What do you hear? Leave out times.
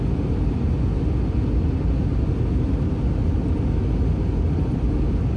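Steady low rumble of cabin noise inside an Airbus A321 airliner: its engines and the air rushing past the fuselage, unchanging throughout.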